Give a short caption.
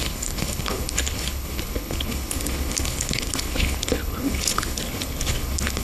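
Close-miked ASMR hand sounds: hands rubbing and pressing together, giving irregular crackling, clicking sounds.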